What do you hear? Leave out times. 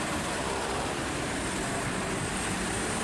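Farm tractors driving past one after another on a road, their diesel engines running and their tyres on wet tarmac.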